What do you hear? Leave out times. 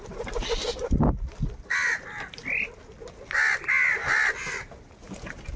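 A flock of house crows cawing: many short, harsh calls following and overlapping one another throughout.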